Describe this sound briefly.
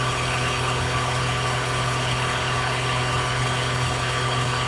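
PM-25MV CNC milling machine's end mill cutting aluminum at 13 inches a minute: a steady machining drone with air-blast hiss, cutting well.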